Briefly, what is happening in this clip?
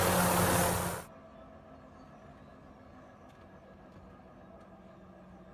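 MD 500-type light turbine helicopter running on the ground with its rotor turning.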